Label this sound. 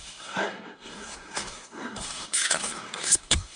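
hatchet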